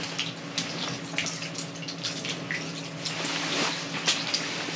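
Irregular small drips and splashes of water at an open ice-fishing hole as fishing line is worked in and out of it, over a steady low hum.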